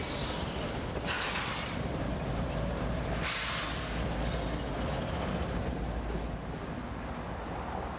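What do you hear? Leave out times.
Canadian Pacific diesel freight locomotives passing close by.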